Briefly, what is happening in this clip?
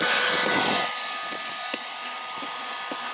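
Electric heat gun running with a steady whine as it is held on varnished teak to soften the old varnish, with a scraper rasping over the wood now and then.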